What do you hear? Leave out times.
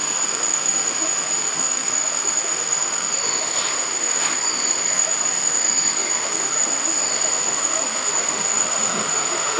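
Insects buzzing in one steady high-pitched tone over an even hiss.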